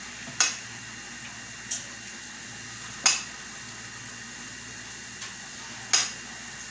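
Kitchenware clinking against a bowl: a few sharp, separate clinks spaced one to three seconds apart, one of them fainter, over a steady low hum.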